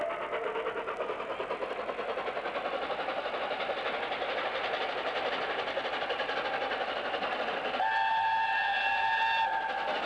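LNER A4 Pacific steam locomotive 4468 Mallard running at speed with a rapid exhaust beat and the rumble of its train. It sounds its chime whistle briefly at the start and again in a longer blast of about a second and a half, some eight seconds in.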